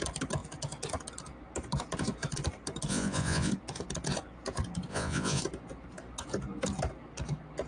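Typing on a computer keyboard: a quick, irregular run of key clicks with a few brief pauses.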